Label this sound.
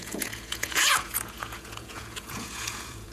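zipper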